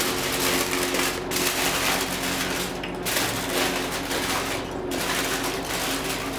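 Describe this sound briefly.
Aluminum foil crinkling and crackling as it is crumpled and pressed by hand around a tin can, an irregular rustle with many small crackles and brief pauses.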